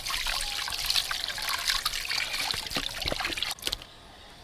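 A stream of running water pours and splashes over whole fish in a steel basin while they are rubbed clean by hand. The water sound cuts off suddenly near the end.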